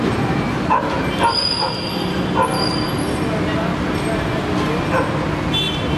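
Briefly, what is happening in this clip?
City street traffic: motor vehicles and motorbikes running and passing steadily, mixed with people's voices in the background.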